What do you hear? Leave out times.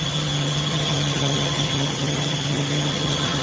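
Ingersoll Rand VHP400WIR diesel portable air compressor running steadily, a constant engine hum with a steady high-pitched whine over it.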